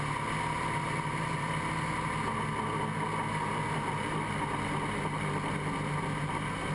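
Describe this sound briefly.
Helicopter turbine or piston engine and main rotor running steadily on the ground, heard close up from the fuselage.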